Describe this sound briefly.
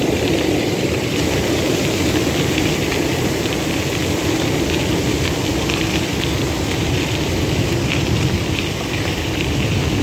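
Mountain bike tyres rolling fast over a gravel trail: a steady crunching and crackling of gravel, with many small ticks over a low rumble.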